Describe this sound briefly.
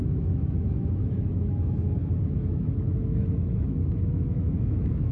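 Cabin noise of an Airbus A319 during descent: a steady deep roar of the engines and airflow.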